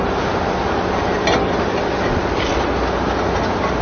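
A few light metallic clicks, one right at the start and a weaker one about one and a half seconds in, over a steady low background noise: tools and brake parts being handled while the rotor is worked loose.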